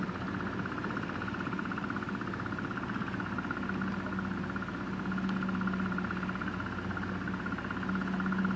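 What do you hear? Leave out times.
Komatsu PC78US excavator's diesel engine running steadily while the machine works.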